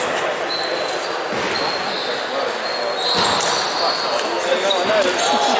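Scattered sharp clicks of table tennis balls striking tables and bats, from this and neighbouring tables, over a steady hubbub of voices in a large sports hall.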